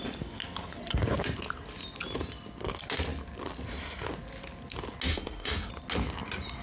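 Close-miked chewing and crunching of food, with several sharp clicks of a metal spoon against a plate.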